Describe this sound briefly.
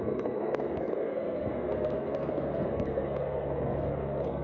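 Fire engine's diesel engine idling.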